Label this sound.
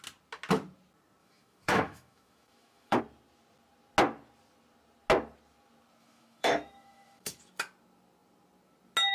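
glass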